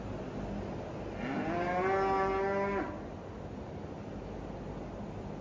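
A cow mooing once: a single call of about a second and a half that rises in pitch at the start and then holds steady. A steady background hum runs underneath.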